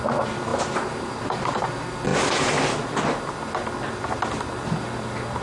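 Handling noise from a handheld camcorder moving through a small bathroom: scattered light clicks and taps, a brief rustling hiss about two and a half seconds in, over a steady low hum.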